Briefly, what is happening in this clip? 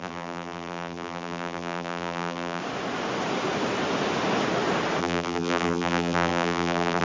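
Waves washing on a shore.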